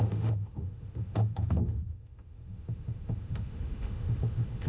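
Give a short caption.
Wind rumbling on a kayak-mounted action camera's microphone.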